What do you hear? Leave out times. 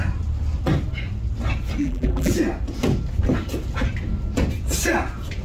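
Irregular sharp clacks and swishes from a pair of wooden fighting sticks swung and struck during a karate form, with short forceful exhalations between the strikes.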